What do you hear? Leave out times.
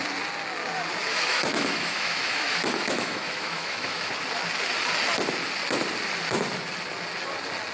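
Fireworks display.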